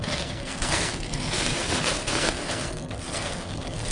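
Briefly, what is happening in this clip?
Acid-free tissue paper crinkling and rustling in irregular bursts as tissue puffs are tucked into a cardboard archive box and the lining sheets are folded and smoothed over them.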